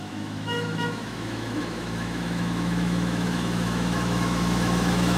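Engine of a small trackless tourist road train running as it drives up, its steady low hum growing steadily louder as it approaches.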